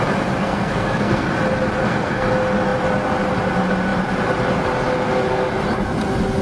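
Car driving fast on a highway, heard from inside the cabin: a steady tyre and wind roar with a low engine hum, partly through a road tunnel.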